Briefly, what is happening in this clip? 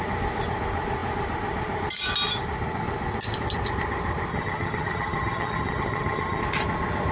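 Short metallic clinks as an Isuzu 4HF1 diesel's crankshaft pulley is handled and fitted back onto the crankshaft nose.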